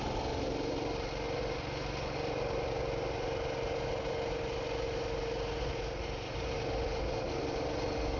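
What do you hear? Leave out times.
A small vehicle's engine running at a steady speed while riding along, with wind rumble on the microphone.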